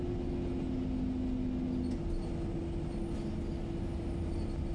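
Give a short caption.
Alexander Dennis Enviro200 MMC single-deck bus heard from inside the saloon while under way: engine and drivetrain running with a steady whine over low road rumble, and a few light rattles.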